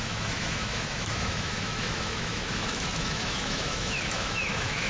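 Steady low outdoor background rumble, with a few short high bird chirps near the end.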